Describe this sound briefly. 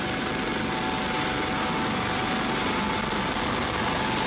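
A US Coast Guard MH-65 Dolphin helicopter running on the ground.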